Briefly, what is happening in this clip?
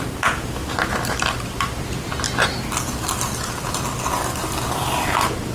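Fingertips rubbing and peeling dried masking fluid off watercolour paper.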